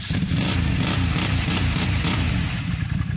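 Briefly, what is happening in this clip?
ATV engine revving hard in repeated surges while its tyres spin in deep mud and water, churning and splashing; the quad is stuck and making little headway.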